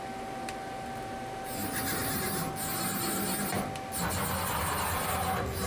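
1993 Femco Durga 25E CNC lathe running through its motions: a steady hum under repeated spells of rasping, rushing mechanical noise, with a sharp clunk a little past three seconds in.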